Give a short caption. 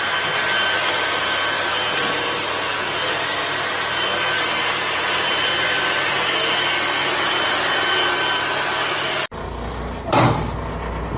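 Robot vacuum cleaner running with a steady whirring hum and a faint high whine.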